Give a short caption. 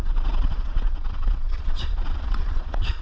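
Wind rumbling on the microphone over a steady rush of water along a stand-up paddleboard gliding on the sea.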